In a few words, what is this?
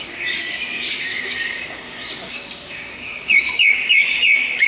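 bird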